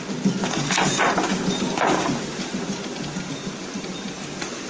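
Folded paper poster insert crackling as it is handled and turned over: a few sharp crinkles in the first two seconds, then only faint rustling.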